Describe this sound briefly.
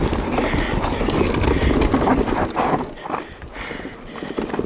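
Mountain bike ridden fast down a dirt trail.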